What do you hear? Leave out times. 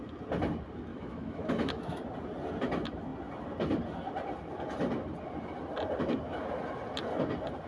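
Diesel local railcar running along the line, heard from inside the cabin: steady running noise with repeated clicks of the wheels over rail joints.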